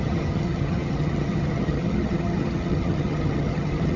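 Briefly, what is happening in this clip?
Steady cabin noise inside a Boeing 737-800 on its landing approach: engine and rushing-air noise makes a constant low rumble, with a faint steady whine above it.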